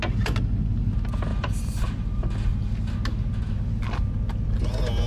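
Sharp metallic clicks and clanks from handling the trailer's stern hardware at the back of a bass boat, over a steady low rumble. A steady whine begins near the end.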